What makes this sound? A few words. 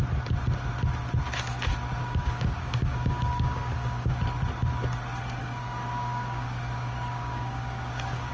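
pen writing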